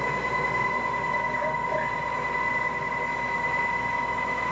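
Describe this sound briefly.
Stepper motors on a DIY CNC router driving the gantry through a run of moves: a steady high whine over a rumble.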